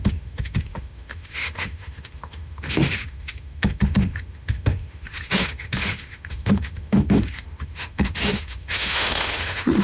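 Paintbrush working matte medium over thin napkin paper: soft scratchy strokes and taps, with paper crinkling and a longer rustle near the end.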